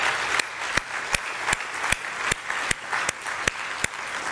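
A congregation applauding, with one nearby person's claps standing out sharply at a steady pace of about two and a half a second.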